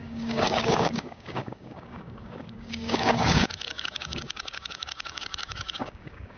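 Die-cast toy cars crunching and scraping under a car tyre in two loud bouts. About three and a half seconds in, a wind-up toy's clockwork runs with rapid, even clicking for about two seconds.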